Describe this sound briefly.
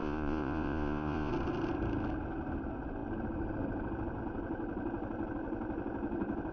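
Motorcycle engine running steadily while the bike is ridden, picked up on board.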